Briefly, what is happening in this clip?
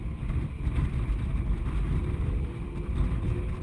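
Inboard diesel engines of a Severn-class all-weather lifeboat running steadily under way, a constant drone with a few held tones over the rumble of propeller wash and wind on the microphone.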